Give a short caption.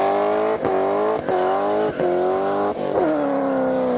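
Chevrolet Camaro accelerating hard.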